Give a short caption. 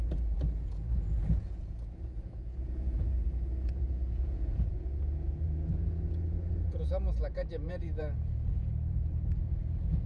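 A car's engine and tyre noise heard from inside the cabin while driving, a steady low rumble.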